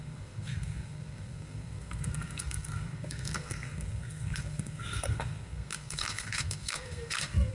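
Handling noise from a handheld camera being moved close to the microphone: scattered clicks and rustles over a faint low hum, busiest about six to seven and a half seconds in.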